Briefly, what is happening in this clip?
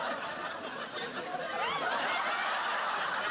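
Audience laughing loudly and continuously, many voices at once.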